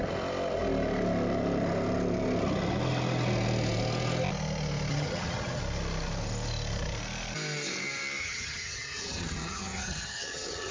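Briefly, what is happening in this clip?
Angle grinder with a cut-off wheel cutting through a pickup's cab sheet metal; the motor runs continuously.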